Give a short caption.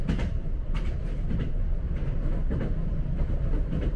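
Electric train heard from inside the carriage while running: a steady low rumble of wheels on rails, with frequent irregular clicks and knocks from the track.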